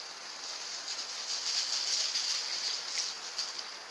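Outdoor ambience of a steady high-pitched insect buzz that swells louder in the middle, with light rustling.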